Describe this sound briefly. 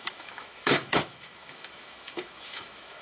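Wooden knocks as a small folding wooden table is stood on the ground and pressed on.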